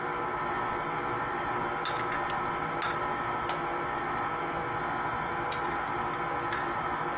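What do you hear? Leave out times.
KitchenAid Classic Plus stand mixer running at low speed, a steady motor hum and whine as it beats a thick cream cheese pound cake batter, with a few light clicks scattered through.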